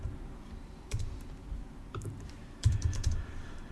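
Typing on a computer keyboard: a few scattered keystrokes with pauses between them, the loudest about three seconds in.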